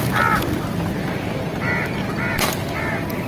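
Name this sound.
slingshot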